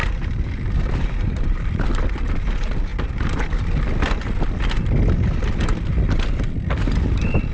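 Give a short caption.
NS Fuzz downhill mountain bike running fast down a dirt trail: wind buffets the microphone with a steady rumble, over tyre noise and constant rattling and clicking of the chain and frame over bumps.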